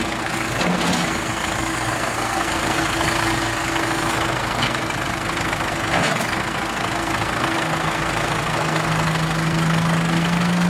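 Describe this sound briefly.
The John Deere 5525's turbocharged four-cylinder diesel engine running.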